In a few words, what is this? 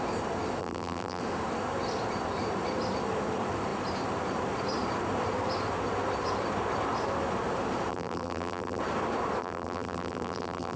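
outdoor ambience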